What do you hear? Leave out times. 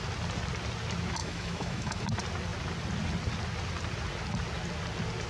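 A few sharp knocks and clicks from a plastic milk bottle being handled by a baby monkey.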